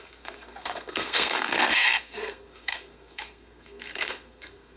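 Latex modelling balloons rubbing and squeaking as a balloon bunny is handled, with a marker pen scratching lines onto the orange carrot balloon. The loudest part is a rustling rub about one and a half seconds in, followed by a few short ticks.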